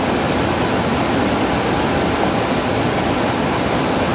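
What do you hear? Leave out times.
Small waterfall pouring over a rock ledge into a pool: a steady, unbroken sound of falling water.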